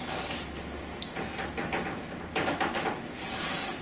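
Fingers pressing and spreading crumbly crust dough into a baking dish, making a few soft rubbing and scraping sounds.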